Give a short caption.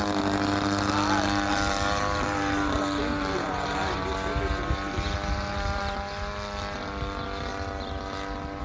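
Extra 360 aerobatic propeller plane flying overhead, its engine and propeller a droning note that rises and falls in pitch.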